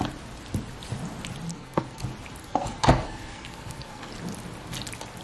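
Wooden chopsticks stirring and lifting food in a plastic tray of hot pot broth: scattered soft clicks and knocks against the tray amid wet stirring, the loudest knock about two and a half seconds in.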